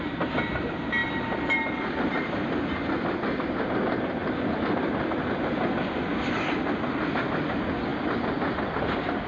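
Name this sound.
freight train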